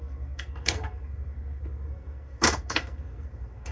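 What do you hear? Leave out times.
Kitchen prep handling: irregular clicks, knocks and rustles as a drawer is opened and a cardboard box of pancake and waffle mix is handled, ending with dry mix being poured from the box into a bowl.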